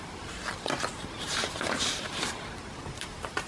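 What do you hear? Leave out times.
Photocards in plastic sleeves and binder pages being handled.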